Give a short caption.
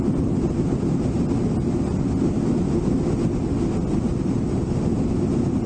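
Steady, deep rush of river rapids and a waterfall, the whitewater running on without a break.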